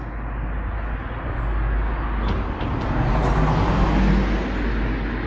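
A car drives past close by. Its tyre and engine noise swells to a peak about three and a half seconds in, then fades.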